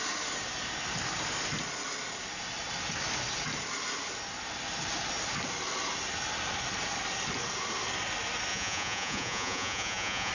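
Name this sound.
steam locomotive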